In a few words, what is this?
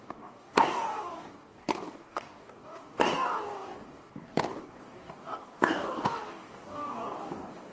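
tennis rally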